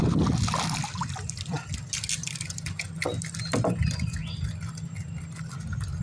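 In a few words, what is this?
fish splashing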